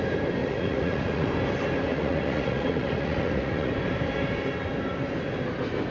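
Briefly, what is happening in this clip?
Freight train of covered hopper cars rolling past: a steady rumble of steel wheels on rail, with faint wheel squeal on the curve.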